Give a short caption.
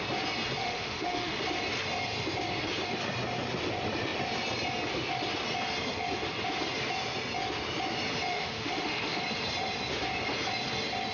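Freight train of container wagons rolling past close by: steady wheel-and-rail rolling noise with clatter over the rail joints.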